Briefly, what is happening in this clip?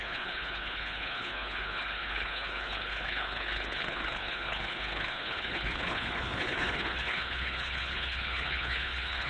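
Multiplex Funcopter RC helicopter in flight, heard through its onboard camera's microphone: a steady, loud whir and rush from the electric motor and rotor, with a low hum underneath.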